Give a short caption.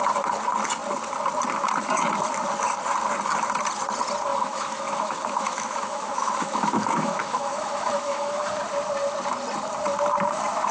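Wind buffeting the microphone of a camera on a racing sailboat, with water spray and rushing water.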